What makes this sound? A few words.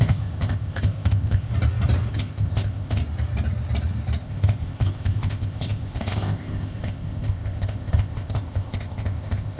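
motorcycle engine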